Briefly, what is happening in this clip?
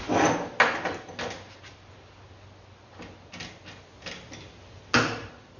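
Small steel parts clinking and knocking on a steel welding table as they are handled and clamped together with locking pliers: a string of irregular sharp knocks.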